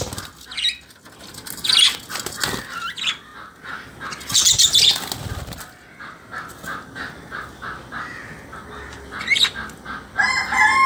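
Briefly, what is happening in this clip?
Caged budgerigars chirping and chattering.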